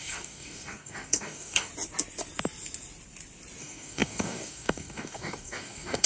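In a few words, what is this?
puppy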